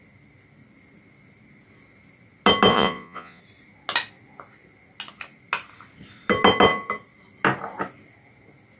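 Glass mixing bowl clinking and knocking as a wooden spoon and a glass container are worked against it. The sharp clinks come in two loud clusters, about two and a half and six and a half seconds in, with a few single taps between and after.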